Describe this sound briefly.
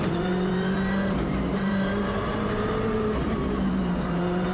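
Ford Fiesta R5 rally car's turbocharged 1.6-litre four-cylinder engine heard from inside the cabin at full stage pace, revving up in repeated rising sweeps with a quick drop at each gear change.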